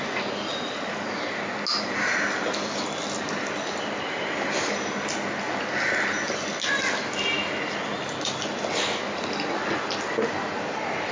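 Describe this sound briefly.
Close-miked eating sounds of a man eating rice and mutton by hand: wet chewing and lip smacks, with a few sharp smacking clicks over a steady hiss.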